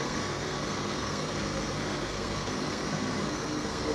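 Steady background hiss with no distinct events: room tone.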